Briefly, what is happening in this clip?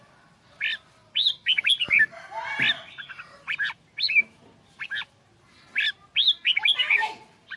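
Red-whiskered bulbul singing: short, quick phrases of chirping notes, repeated again and again with brief pauses between them.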